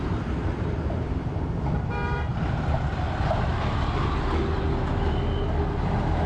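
Low, steady diesel engine rumble of a heavy army truck pulling past, with one short vehicle horn toot about two seconds in.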